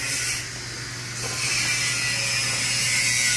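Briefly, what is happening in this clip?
Machinery in a small room.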